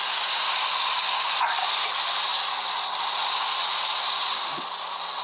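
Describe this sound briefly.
A steady, rough hissing noise.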